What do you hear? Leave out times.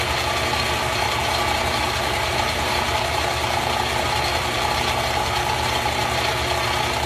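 Mid-1960s Clausing 8520 vertical milling machine running steadily, with several constant tones. Its cutter is slotting a mahogany neck blank while the auto-feed motor drives the table.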